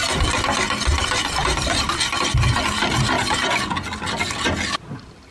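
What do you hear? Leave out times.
A spoon beating raw eggs in a stainless steel pot.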